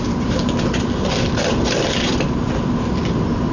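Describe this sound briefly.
Dry, papery husk of a tomatillo being peeled and picked off by hand.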